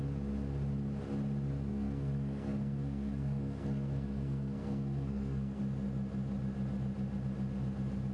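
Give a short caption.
Single-engine light aircraft's engine and propeller droning steadily on final approach, the tone sinking slightly.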